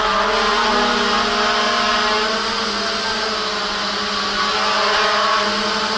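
JJRC X1 quadcopter's brushless motors and propellers buzzing steadily while it hovers, the pitch wavering slightly up and down as the throttle changes.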